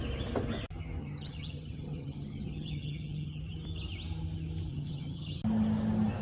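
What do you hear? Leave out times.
Gypsy moth caterpillar droppings (frass) falling through the canopy onto leaves and the ground, heard as a constant rain-like patter from a heavy infestation stripping the trees.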